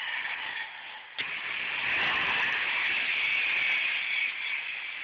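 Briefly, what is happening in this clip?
Class 390 Pendolino electric train passing at speed: a loud, steady rush of air and wheel noise.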